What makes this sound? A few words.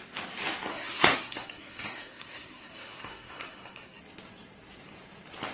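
paper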